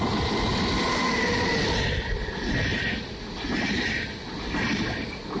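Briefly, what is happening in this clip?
Passenger train hauled by an electric locomotive passing close by: a high whine falls slightly in pitch as the locomotive goes past.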